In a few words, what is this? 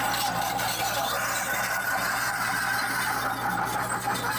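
excavator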